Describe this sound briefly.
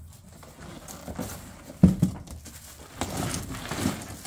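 A large cardboard carton being torn open and pulled apart by hand: rustling and scraping cardboard with several dull knocks and thumps.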